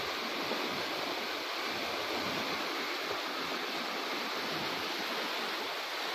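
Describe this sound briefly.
Muddy stream in flood after heavy rain, its fast water rushing past in a steady, even noise.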